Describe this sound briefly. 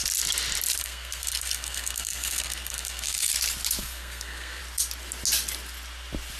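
Plastic ziplock bag of small screws crinkling and rustling in irregular bursts as it is handled and opened.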